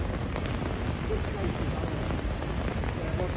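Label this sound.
rain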